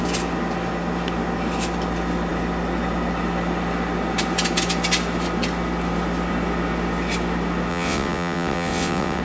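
Knife slicing pieces off a hand-held apple into a blender cup: short, crisp cutting clicks, a quick cluster about halfway through and single ones scattered elsewhere. A steady hum with fixed tones runs underneath.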